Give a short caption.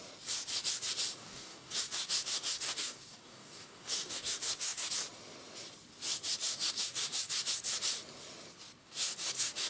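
Hand-sanding a turned elm egg with a non-woven abrasive pad.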